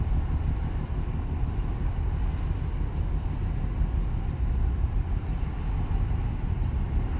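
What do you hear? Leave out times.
Steady low rumble of marine engines over the water, mixed with wind buffeting the microphone.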